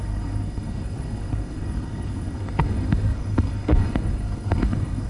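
Steady low hum and hiss of a worn 1935 film soundtrack, broken by a few scattered clicks in the second half and one louder pop about three and a half seconds in.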